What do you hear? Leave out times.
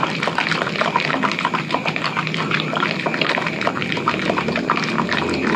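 Soaked Asepso Fresh Orange bar soap being squeezed and mashed by hand in thick lather: a continuous run of wet squelches and crackling foam bubbles.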